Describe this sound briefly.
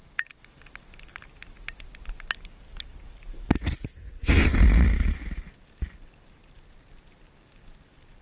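Handling noise on a camera strapped to a dog's harness: scattered light taps and clicks as the dog moves.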